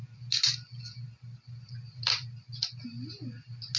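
Clam shells clicking sharply, four or five times, as they are handled and pried open by hand, over a low pulsing hum.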